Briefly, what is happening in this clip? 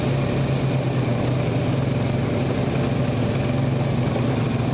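ATV engine running steadily as the quad rides along a rough, rocky dirt trail.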